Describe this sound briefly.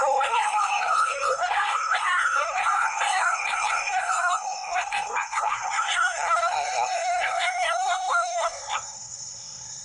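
Coyote howls blown on a hand-held howler call: one long howl that falls in pitch and breaks. After a short pause comes a longer run of several howls and yips overlapping, which fits coyotes answering the call. Insects drone steadily and high throughout.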